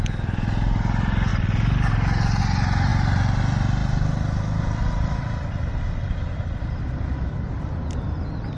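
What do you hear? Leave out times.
A motor vehicle passing by.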